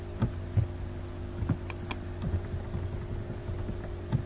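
Steady electrical mains hum on the recording, with a few soft low thumps and two quick, sharp computer-mouse clicks about two seconds in.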